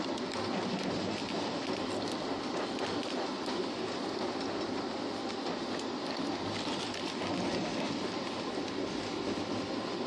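Passenger train coach running along the track, heard from inside: a steady rumble of wheels on rail with scattered sharp clicks and clatters.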